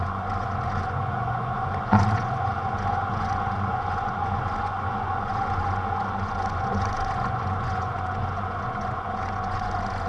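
Steady rush of airflow over an Icaro RX2 hang glider in flight, heard as wind on a microphone mounted on the wing, with a single short knock about two seconds in.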